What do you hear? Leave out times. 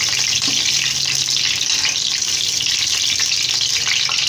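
Cauliflower florets sizzling and crackling steadily as they shallow-fry in hot oil in a steel kadai, with a steel spatula stirring them in the pan.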